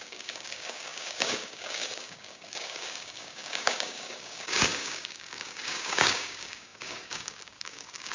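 Silvery metallic plastic packaging bag crinkling and rustling as it is handled and pulled open, with several louder crinkles in the middle.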